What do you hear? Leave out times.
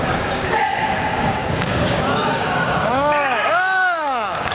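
Basketball dribbled and bouncing on a hardwood gym floor during a game.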